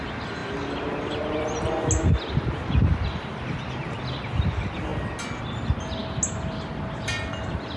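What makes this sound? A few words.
bird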